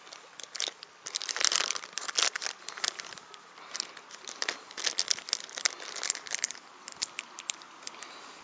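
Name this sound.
rustling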